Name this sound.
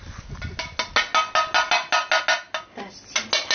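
puppy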